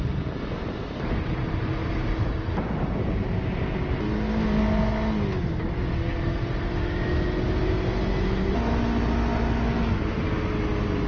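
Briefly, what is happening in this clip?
Motorcycle engine running under way, with wind noise on the microphone; its pitch climbs and drops in steps with throttle and gear changes.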